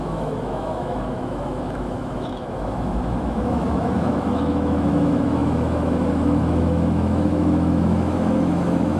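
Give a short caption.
TransPennine Express Class 185 diesel multiple unit pulling away from a station platform.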